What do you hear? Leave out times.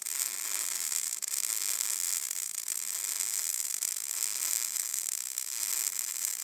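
MIG welder running a continuous bead on a steel hitch receiver tube.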